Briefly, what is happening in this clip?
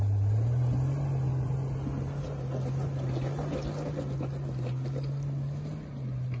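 Jeep engine idling low.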